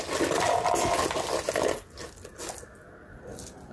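Rustling and crinkling of packaging as a cardboard box is handled, with a sharp crackle a little before halfway, then only faint handling noise.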